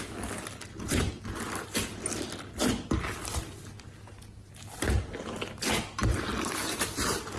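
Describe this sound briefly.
Glossy slime being kneaded, folded and pressed by hand in a glass dish: wet squishing with many irregular sharp clicks and pops.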